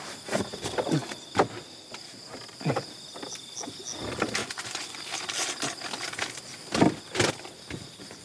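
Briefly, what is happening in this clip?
Insects chirring steadily in a high, even drone, with irregular knocks and clicks of movement and handling scattered over it.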